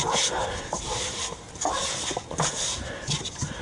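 Hands kneading a lump of bait dough in a stainless steel bowl, rolling it through loose flour: soft rustles and scattered light knocks of dough and hands against the metal.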